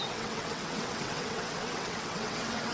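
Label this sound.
waterfall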